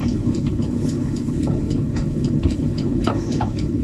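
A fork pricking tart dough in a fluted metal tart tin, its tines making light, irregular clicks several times a second: the pastry is being docked so it won't puff up when baked. A steady low hum runs underneath.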